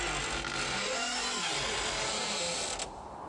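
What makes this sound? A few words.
creak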